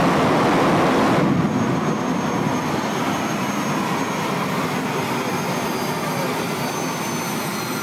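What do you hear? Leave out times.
General Electric J79 turbojet of an F-4 Phantom, mounted on a jet truck, running loudly.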